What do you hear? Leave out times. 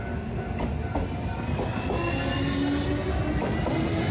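JR Kyushu 305 series electric multiple unit pulling away and gathering speed.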